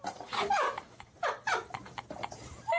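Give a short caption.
Domestic cat crying out in a series of short calls that bend and fall in pitch.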